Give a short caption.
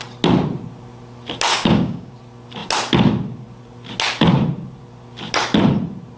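Clapping push-ups on a hard floor.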